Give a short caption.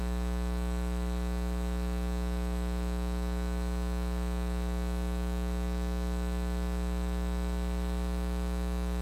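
Steady electrical mains hum, a low buzz with a dense stack of overtones and no change in level or pitch.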